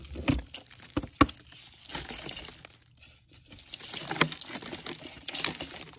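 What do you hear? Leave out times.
Vacuum cleaner dust bin being emptied: paper scraps and dust pour and rustle out onto cardboard in several bursts, with sharp knocks of the plastic bin and filter as it is tapped and shaken.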